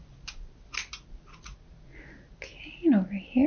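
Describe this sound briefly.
Hair-cutting scissors snipping over and over in quick, irregular strokes, trimming the ends of the hair.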